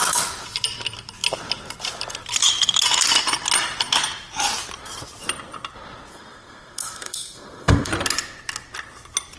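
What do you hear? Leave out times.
Irregular metallic clicks, clinks and knocks of a furnace gas valve and threaded black-iron gas pipe fittings being handled and screwed together by hand, with an occasional heavier thunk as parts or tools are set down.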